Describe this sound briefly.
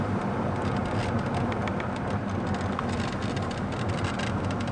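Car driving, heard from inside the cabin: a steady low engine and tyre rumble on asphalt with a few faint clicks.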